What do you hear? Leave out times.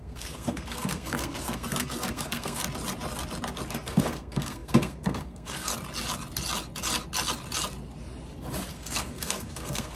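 Metal spoon stirring a runny wet concrete mix in a plastic party cup: rapid scraping and clicking against the cup's sides.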